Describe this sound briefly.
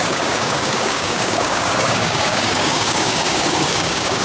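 Small rocky mountain stream, swollen after heavy rain, rushing and splashing over stones and little cascades in a steady wash of water. It grows somewhat louder in the latter part.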